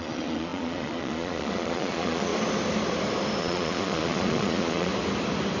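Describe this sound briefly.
JR Hokkaido 789 series 1000 subseries electric multiple unit rolling slowly along the platform, with a steady rumble of wheels and running gear.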